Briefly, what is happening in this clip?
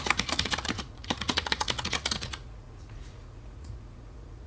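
Typing on a computer keyboard.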